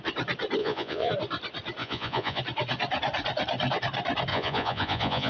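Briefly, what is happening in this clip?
Chaff cutter chopping green maize stalks for silage.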